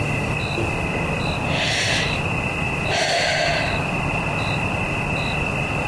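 A woman breathing out twice, a soft breath about one and a half seconds in and a louder sigh about a second later, over quiet room tone with a faint steady high whine.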